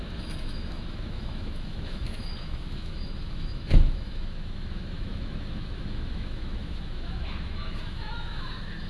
Station square, Traffic sound, The train passes through
Tongluo Township, Miaoli County, Taiwan, 16 February